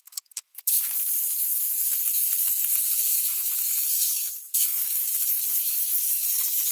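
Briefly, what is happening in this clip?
Angle grinder with a flap disc grinding the edges of a steel plate: a steady high hiss of abrasive on metal.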